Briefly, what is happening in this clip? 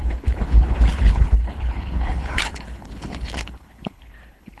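Surf water churning and rushing over a GoPro held at the water line in broken waves.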